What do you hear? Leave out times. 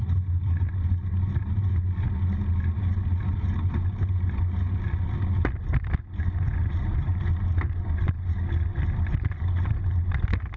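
Steady low rumble of wind buffeting a bicycle-mounted action camera's microphone while riding, with tyre and road noise and a few sharp clicks from the bike jolting over the road.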